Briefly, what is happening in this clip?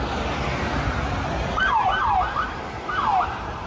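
Police car sirens.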